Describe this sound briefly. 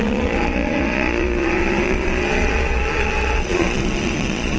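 Chevrolet Corvette Z06's V8 accelerating hard through the gears, its pitch climbing again and again and dropping back at each shift or lift off the throttle. Heavy wind rush on the outside-mounted camera runs beneath it.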